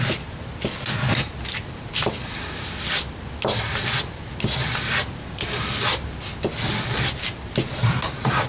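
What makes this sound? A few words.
bone folder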